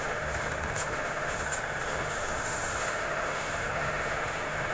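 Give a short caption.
Soft rustling and crinkling of plastic-bag strips being worked with a crochet hook, with a few light clicks spread through it. A steady faint hum runs underneath.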